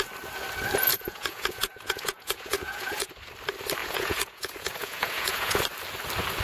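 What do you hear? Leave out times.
Mountain bike rattling over a rough dirt singletrack on a descent: a string of irregular sharp knocks and clicks from the bike and the camera mount.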